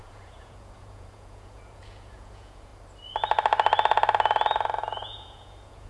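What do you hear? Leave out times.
White-backed woodpecker drumming on resonant wood.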